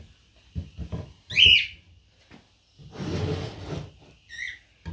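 Wooden hive-box frames handled on a folding table: soft knocks, and a longer scraping, shuffling noise about three seconds in. A loud, short whistled note comes about one and a half seconds in, the loudest sound here, and a shorter one follows near the end.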